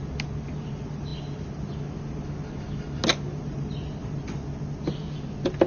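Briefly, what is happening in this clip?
Sharp clicks and knocks of a scooter's CVT transmission cover being handled and worked loose by hand. There is one knock early.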